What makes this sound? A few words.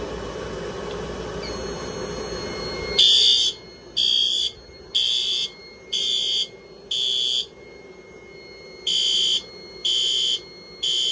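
fire alarm horn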